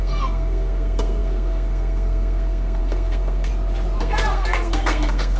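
Two sharp tennis-ball strikes by racket, about a second apart, over a steady low hum. In the last couple of seconds come voices and a quick run of sharp clicks.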